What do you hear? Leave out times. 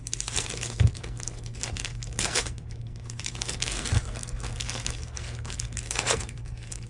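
Trading-card pack wrappers crinkling and tearing.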